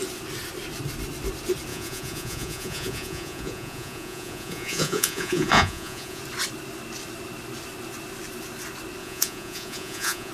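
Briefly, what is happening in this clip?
A cloth wiping rust-remover paste off a chrome-plated hubcap, with soft rubbing and scattered small clicks and taps as the metal cap and gloved hands shift on a plywood board.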